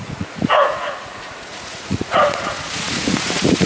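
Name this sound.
dog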